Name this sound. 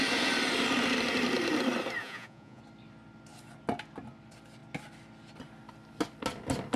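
mixing bowl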